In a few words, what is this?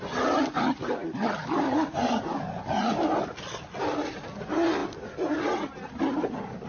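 tiger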